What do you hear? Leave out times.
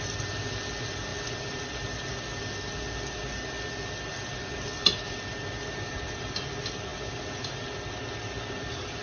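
Hot oil bubbling and sizzling steadily as floured pieces deep-fry in a steel pot.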